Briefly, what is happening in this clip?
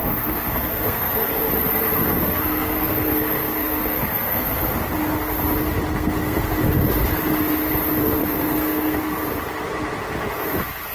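Passenger train running along the track, heard from on board: a steady rumble of wheels with clickety-clack over rail joints.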